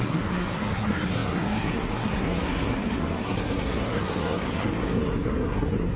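IAME KA100 100cc two-stroke kart engine at racing speed, heard close up from the kart itself. Its pitch climbs for about four seconds as it revs out, then falls over the next three seconds as the kart slows, and stays low near the end.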